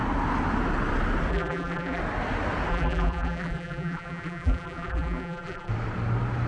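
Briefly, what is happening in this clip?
City street traffic noise with cars passing.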